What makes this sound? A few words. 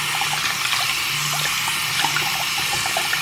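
water tap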